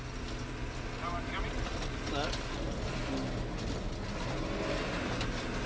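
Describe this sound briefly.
Hino four-wheel-drive coach's engine running steadily on a dirt road, heard from inside the vehicle as a low hum.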